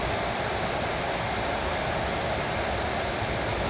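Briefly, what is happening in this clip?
Steady running noise of a suburban electric train (elektrichka) at speed, heard from inside the carriage: an even, continuous rush of wheels on rails and air.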